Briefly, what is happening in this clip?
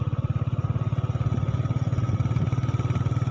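Motorcycle engine running steadily under way, recorded from the rider's seat, with wind rushing over the microphone.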